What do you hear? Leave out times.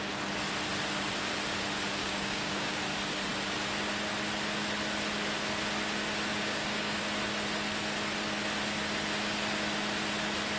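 Light aircraft's engine and propeller running steadily in cruise, a constant hum under a loud, even rush of air.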